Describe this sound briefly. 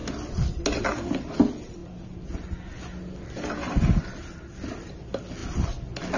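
Wooden spatula stirring and scraping cooked rice in a metal pressure cooker, mixing in the spice powder, with irregular knocks of the spatula against the pot.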